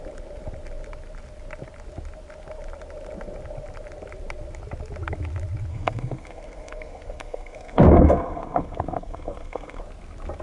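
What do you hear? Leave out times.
Band-powered speargun firing underwater.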